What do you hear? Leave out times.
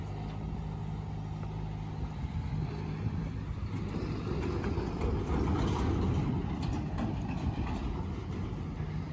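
A John Deere tractor engine runs as it pulls a John Deere 300 corn picker.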